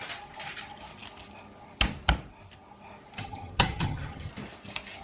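Chef's knife chopping rabbit pieces on a plastic cutting board: four heavy thuds in two quick pairs about a second and a half apart, with lighter knife strokes before and between them.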